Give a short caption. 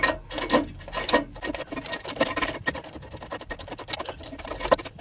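Irregular metallic clicks and taps from a ratchet wrench and spark-plug socket as a new spark plug is threaded in and tightened by feel.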